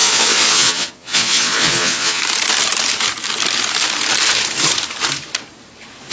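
Packaging being crinkled and rustled by hand as a folded clothing bundle is unwrapped, with a short break about a second in. It dies down near the end, and a single sharp click comes just before it ends.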